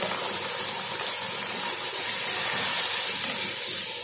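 Thin coconut-milk sauce sizzling and bubbling steadily in a wok around tofu and fish, easing off slightly near the end.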